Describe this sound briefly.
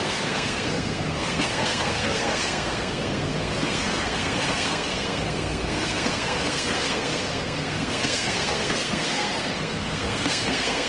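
Coal hopper wagons of a freight train rolling past at speed: a steady loud rumble and clickety-clack of wheels on the rails, swelling at regular intervals as each wagon goes by.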